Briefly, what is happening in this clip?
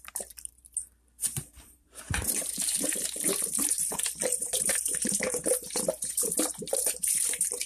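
Water pouring from a plastic jug into the soil of a potted houseplant.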